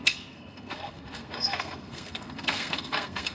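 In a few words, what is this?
workshop equipment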